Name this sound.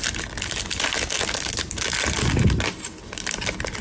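card pack wrapper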